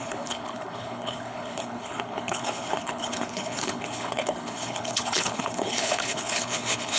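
A mouthful of powdery shaved ice and crushed ice being chewed: a run of crisp crunches, sparse at first and denser from about one and a half seconds in, loudest around the middle.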